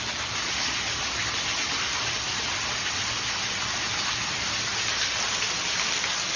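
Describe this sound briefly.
Heavy rain mixed with hail pelting the ground and paving: a steady, dense hiss with scattered sharp ticks of hailstones striking.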